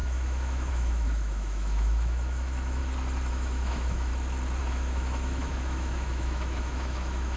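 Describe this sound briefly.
Vehicle engine running at low speed with a heavy low rumble.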